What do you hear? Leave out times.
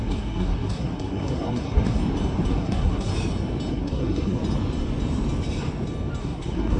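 Freight train of auto rack cars rolling steadily through a grade crossing, a continuous rumble of steel wheels on the rails. The crossing bell keeps ringing through the passage.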